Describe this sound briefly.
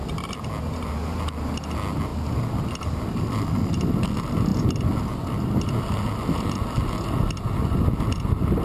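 Bicycle ride noise heard through a handlebar-mounted GoPro Hero 2: a steady rattling clatter of the camera and bike shaking over the pavement, mixed with wind and city traffic, swelling and easing in stretches.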